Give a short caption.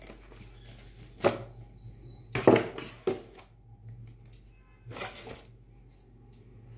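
A cardboard product box being handled and opened: irregular taps, scrapes and rustles of the cardboard, with a few sharper knocks.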